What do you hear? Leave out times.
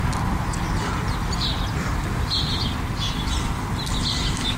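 Small birds chirping.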